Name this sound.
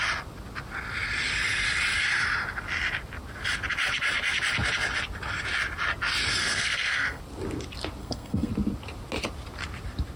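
glue bottle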